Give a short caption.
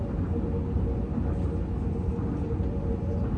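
Tokyo Monorail car running at speed, heard from inside the cabin: a steady low rumble with a constant mid-pitched hum.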